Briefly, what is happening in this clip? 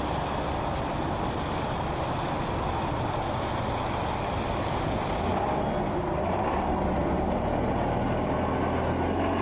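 Bus engine running as the bus moves slowly through an automatic bus wash, mixed with the steady noise of the wash's rotating brushes.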